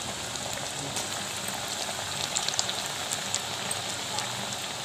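Jackfruit pakoras in gram-flour batter deep-frying in hot oil in a kadhai: a steady sizzling hiss with scattered small pops and crackles.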